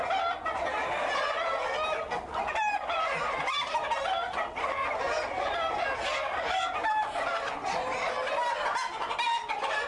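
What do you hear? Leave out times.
A flock of Brown Leghorn hens and roosters clucking and calling over one another without a break, with roosters crowing among them.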